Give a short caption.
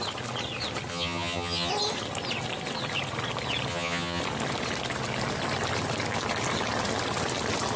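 Chicken pieces simmering in spice broth in a wok over a wood fire.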